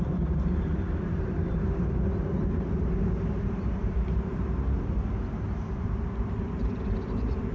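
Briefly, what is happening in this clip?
Low, steady rumble of a distant vehicle engine, easing off slightly.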